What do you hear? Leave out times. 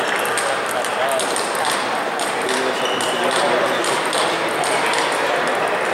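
Sports-hall din of a table tennis tournament: table tennis balls clicking off bats and tables at many tables, over a general chatter of voices.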